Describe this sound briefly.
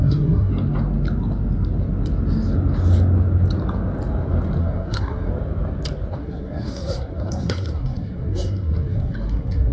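Close-up chewing of blanched beef tripe and fresh leafy greens, with wet clicks and smacks over a steady low hum.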